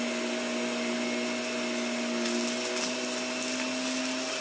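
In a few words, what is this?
vacuum cleaner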